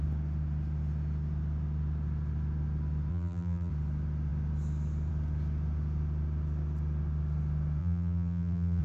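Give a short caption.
Steady low machinery hum in a workshop.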